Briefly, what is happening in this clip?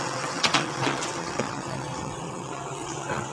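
Sumitomo hydraulic excavator's diesel engine running steadily while it digs.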